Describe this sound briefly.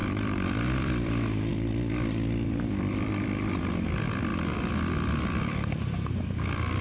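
Race quad's single-cylinder four-stroke engine running hard, revving up and dropping back again and again with gear changes and corners, heard from on board with rattle and scraping from the machine and track.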